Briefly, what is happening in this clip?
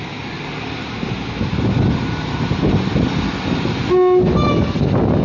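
Class 158 diesel multiple unit running into the platform, its rumble growing louder.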